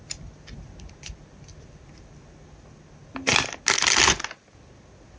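A few faint clicks of a plastic toy figure being handled, then, about three seconds in, a clear plastic bag holding a toy figure crinkling for about a second.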